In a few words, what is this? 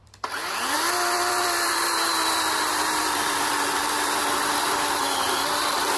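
chainsaw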